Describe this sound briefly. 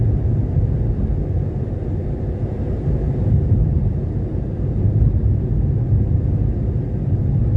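Steady low rumble of a car driving along a city street: road and engine noise from the moving car.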